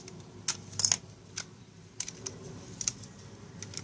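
Small metal screwdriver working a screw in a plastic toy sword's panel: about ten irregular sharp metal-on-plastic clicks, the loudest a quick double click about a second in.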